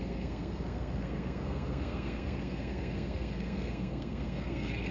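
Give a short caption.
Athearn HO-scale EMD GP50 model locomotive running along the track close to the microphone: a steady rumble and hum from its small electric motor and wheels on the rails, with a few brief higher rustles along the way.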